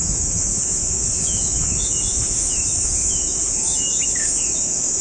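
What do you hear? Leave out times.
A steady high-pitched insect drone.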